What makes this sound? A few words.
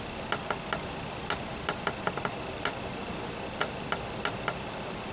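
clicking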